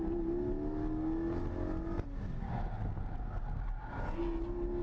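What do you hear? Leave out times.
Porsche 718 GT4's naturally aspirated flat-six engine at full effort through an autocross run, heard from inside the cabin: the revs climb, drop off, and climb again over and over as the car accelerates between cones and lifts or brakes for the turns.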